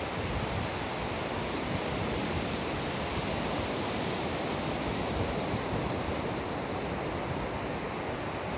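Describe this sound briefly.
Ocean surf: waves breaking in a steady, continuous wash with no distinct single crashes.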